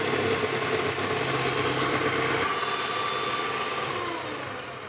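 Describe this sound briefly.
Electric hand mixer running steadily, its beaters whipping whipped-cream powder into peach syrup in a bowl.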